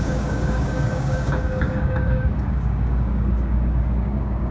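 MTR M-Train subway car pulling out of a station. A repeated beeping tone and a hiss stop within the first two seconds, with a single clunk about one and a half seconds in, leaving the train's low running rumble as it starts to move.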